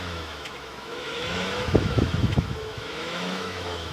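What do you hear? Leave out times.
Citroën DS3's three-cylinder petrol engine running, heard from behind the car.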